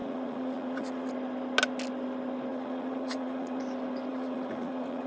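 Steady low hum with faint hiss in a small room, and a short sharp click about one and a half seconds in.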